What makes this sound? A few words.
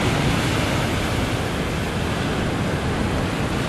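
ocean waves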